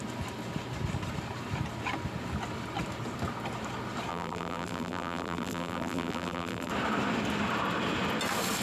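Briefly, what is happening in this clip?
Korean pancakes (jeon) sizzling in oil in frying pans, with scattered clicks and scrapes of a metal spatula and other utensils against the pans and the batter bowl, over a steady low hum.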